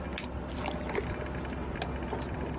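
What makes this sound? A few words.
food preparation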